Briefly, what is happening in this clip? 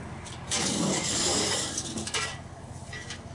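Aluminum loading ramp being slid out of a pickup truck bed, metal scraping along the bed. There are two longer scrapes and a few short knocks and rattles.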